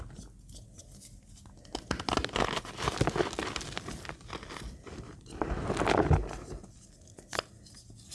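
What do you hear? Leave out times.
Crumbled reformed gym chalk squeezed and crushed in the palm.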